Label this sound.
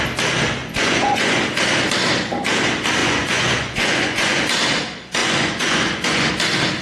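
tile tamping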